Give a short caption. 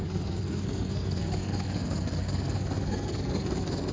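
Small helicopter's engine idling on the ground.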